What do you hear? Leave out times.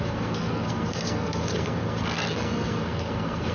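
Light handling sounds.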